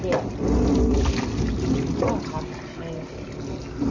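Kitchen tap running over a stainless steel sink while a metal cup is rinsed under the stream, with two short sharp knocks, one just after the start and one about two seconds in.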